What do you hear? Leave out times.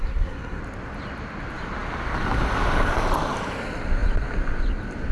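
Street traffic heard from a moving vehicle.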